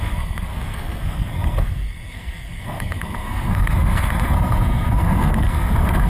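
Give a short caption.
Strong gusty wind buffeting a camera microphone mounted on a flying kite, rumbling and surging with each gust, with a few sharp snaps now and then.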